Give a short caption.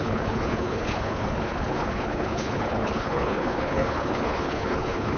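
Steady workshop machinery hum: a constant rumble with several steady tones, with a few faint clicks here and there.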